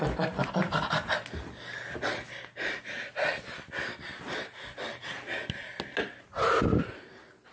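A person panting hard and fast while running up carpeted stairs, with scattered footfalls and rustling. Near the end comes one short, loud voiced exhale that falls in pitch.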